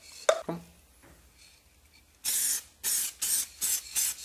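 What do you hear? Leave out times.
Aerosol spray can spraying onto an alloy wheel rim.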